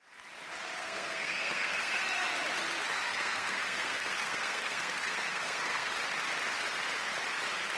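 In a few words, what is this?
applause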